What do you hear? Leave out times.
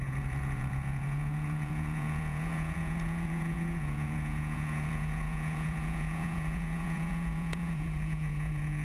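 Racing kart engine heard on board at speed, running continuously with its pitch sliding down and climbing again several times.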